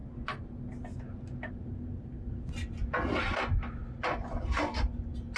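Hands handling a Hanssem Guibada portable gas grill and its packaging: a sharp click about half a second in, a few faint ticks, then a run of light clicks and clatters from about three seconds in, the loudest knock near the end.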